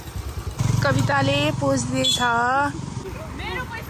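Motorcycle engine running at low speed as it comes up the road. Its rumble grows louder about a second in and fades near the end, with a raised voice over it.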